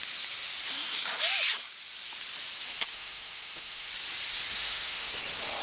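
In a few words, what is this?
tire air leak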